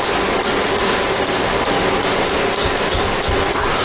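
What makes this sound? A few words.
tablet stylus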